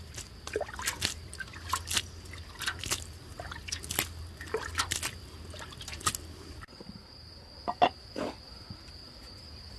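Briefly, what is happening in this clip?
Crickets chirring in one steady, high, unbroken tone.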